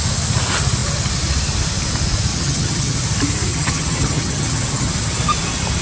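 Steady low rumble of outdoor background noise, with a few faint ticks and a couple of faint short chirps.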